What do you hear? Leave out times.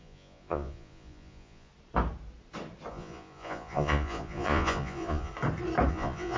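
Metal parts knocking and clattering as a new crown wheel is worked down onto an Isuzu rear differential carrier.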